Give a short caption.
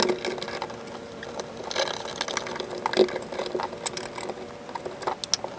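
Foil-faced Dynamat sound-deadening sheet handled and pressed down by hand onto a car floor pan.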